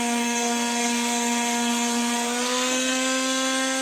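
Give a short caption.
Electric quarter-sheet pad sander with 100-grit paper running with a steady motor hum while sanding the wooden corner joints.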